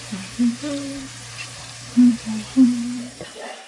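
A woman humming a tune in short held notes, over a steady low hum that stops near the end.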